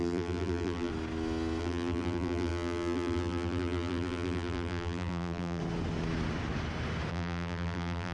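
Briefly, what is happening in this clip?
Pit bike engine running hard around a track, with wind noise rushing past. Its note climbs under acceleration, steps down suddenly at gear changes and sinks as the throttle closes for corners.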